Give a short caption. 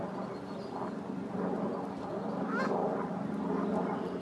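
Canada geese and ducks calling softly and intermittently over a steady low rumble.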